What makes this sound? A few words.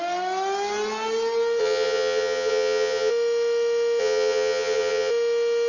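tornado siren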